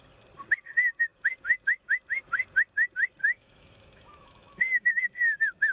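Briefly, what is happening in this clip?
A man whistling to attract a bird's attention.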